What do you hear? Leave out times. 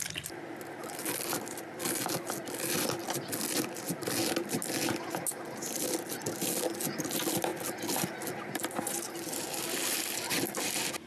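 Hands squeezing and stretching slime.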